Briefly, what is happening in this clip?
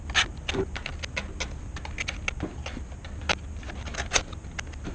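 A knife trimming the edge of a thick leather outer sole: an irregular string of sharp little clicks and snicks as the blade bites through the leather, a few of them louder.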